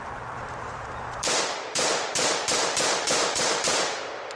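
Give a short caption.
AR-15-style semi-automatic rifle fired outdoors.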